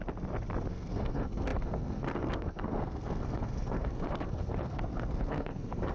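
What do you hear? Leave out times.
Heavy wind buffeting the microphone of a motorcycle riding at road speed: a continuous low rumble broken by frequent irregular crackling pops.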